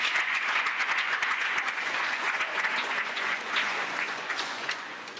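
Crowd of spectators applauding, the clapping thinning out and dying away near the end.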